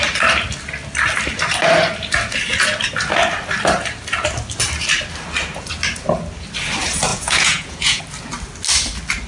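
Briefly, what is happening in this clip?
Doberman chewing and licking a whole raw tilapia: irregular wet smacking and crunching, with sharp clicks and knocks as the fish is pushed about on the tile floor.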